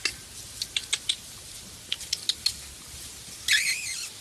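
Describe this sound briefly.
Light, irregular crackling and rustling of grass as a six-week-old beagle puppy walks and noses through it.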